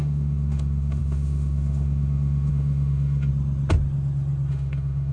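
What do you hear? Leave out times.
Ford Raptor R's supercharged 5.2-litre V8 idling steadily after a cold start.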